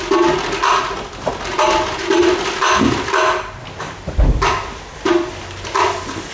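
Acoustic guitar strummed in sharp, rhythmic chords, about two strokes a second, as live dance accompaniment.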